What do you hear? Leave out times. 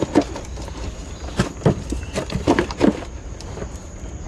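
Steady high-pitched drone of night insects such as crickets, with a scatter of short knocks and handling sounds.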